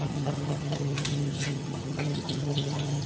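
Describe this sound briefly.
Large wok over a gas burner: a steady low hum and hiss of the burner and heating oil, with a metal wok spatula scraping and clinking against the steel.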